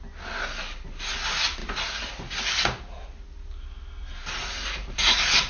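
Low-angle jack plane being pushed over a softwood board in a few strokes, its blade set fine with the mouth closed, shaving off very thin curls. The strokes make a dry rasping hiss, the last one the loudest.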